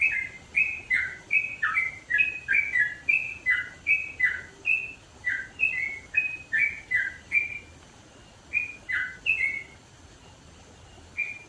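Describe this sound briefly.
Yellow-vented bulbul singing loudly.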